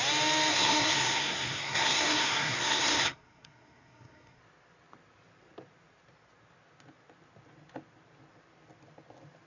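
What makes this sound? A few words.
electric drill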